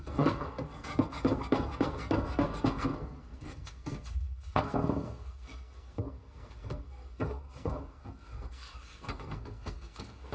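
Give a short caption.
Spokeshave shaving a laminated wooden axe handle held in a vise.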